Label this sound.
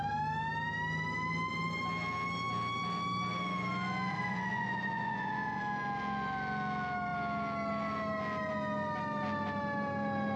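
fire siren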